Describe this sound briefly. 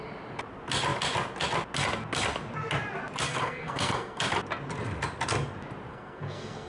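Manual typebar typewriter typing.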